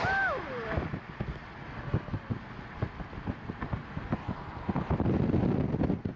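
Car driving along a road, heard from inside the car: steady road and wind noise with irregular wind buffeting on the microphone, and a louder rush of wind about four and a half seconds in.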